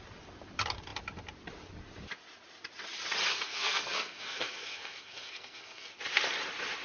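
Rustling of fabric and bedding with a few light clicks and knocks as things are handled and the camera is moved about. A cluster of clicks comes about half a second in, then longer rustles in the middle and near the end.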